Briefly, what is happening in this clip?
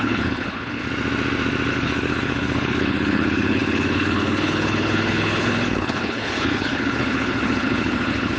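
Triumph Scrambler 1200 XC's 1200 cc parallel-twin engine under way in city traffic, rising and falling in pitch with the throttle. Its pitch dips briefly several times as it shifts gear.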